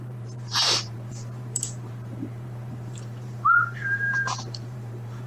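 A brief two-note whistle-like tone about three and a half seconds in: a short rising note, then a higher note held for about half a second. Around it are a few faint clicks and a short hiss about half a second in, over a steady low hum.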